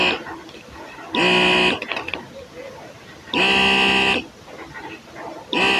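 S9 hands-free breast pump motor running on level 2, buzzing in short steady pulses about every two seconds as it cycles its pumping action; four pulses.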